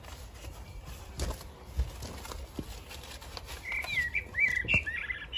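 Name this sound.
bird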